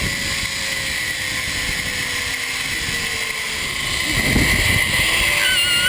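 Zip line trolley running along the steel cable: a steady whirring rush of pulley and air, with a faint whine that slowly falls in pitch. Near the end a brief high, wavering tone rises sharply.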